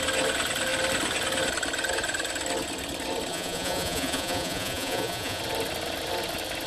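Vertical milling machine cutting a slot in a brass square bar with an end mill: the spindle runs while the cutter makes a steady machining noise, with no breaks.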